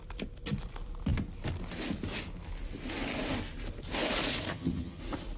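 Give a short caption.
Scattered quiet clicks and knocks of guns and gear being handled.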